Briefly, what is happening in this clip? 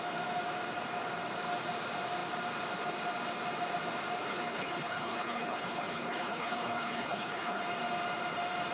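Train pulling slowly into the station.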